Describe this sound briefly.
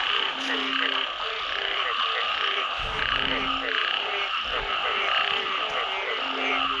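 A chorus of frogs calling in a flooded field after heavy rain, a breeding chorus.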